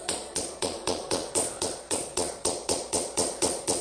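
Hammer striking the head of a hand-held rivet-kit hole punch, driving it through denim to make a rivet hole: a steady run of quick sharp taps, about four a second.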